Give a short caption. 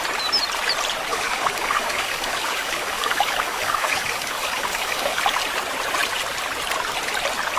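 Stream water running steadily.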